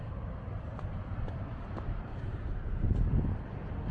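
Wind buffeting the microphone: a low, uneven rumble with a stronger gust about three seconds in.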